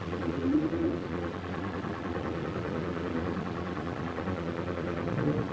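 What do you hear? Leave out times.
Control-room instrument racks giving a steady electrical hum overlaid with a fast, even ticking buzz.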